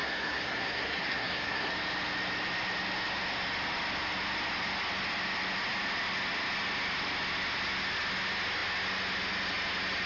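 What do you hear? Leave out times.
Heavy diesel trucks hauling oversize loads: engine and road noise swell as a truck passes.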